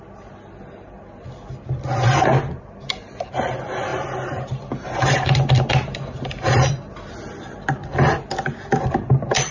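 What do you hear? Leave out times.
Cardboard box and paper packaging rustling, with scattered knocks as a cordless jigsaw is lifted out of its box and set down on a tabletop.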